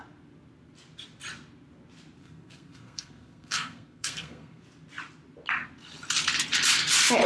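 Short crinkling and scraping sounds from aluminium highlighting foil being handled and a tint brush worked over it, about a dozen separate strokes, merging into a continuous rustle in the last second.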